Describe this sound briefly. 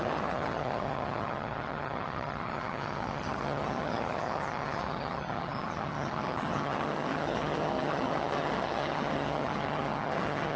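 Road traffic of lorries and cars passing: diesel engines and tyre noise.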